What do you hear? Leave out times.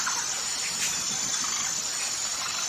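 Forest ambience of birds calling over a steady high hiss and a thin steady high insect drone.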